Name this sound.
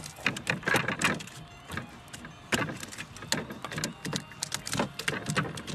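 canoe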